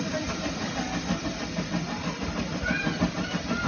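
GWR 57xx pannier tank steam locomotive No. 7714 working a train towards the listener, its exhaust beating in a steady rhythm with the rumble of the train on the rails.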